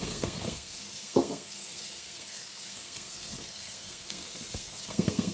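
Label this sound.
running water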